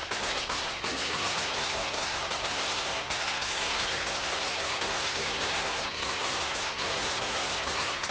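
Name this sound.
firecrackers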